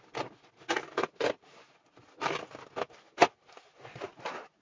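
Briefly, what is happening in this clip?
Sped-up sound of a doll being taken out of its toy packaging: cardboard, plastic and paper rustling and tearing in irregular bursts.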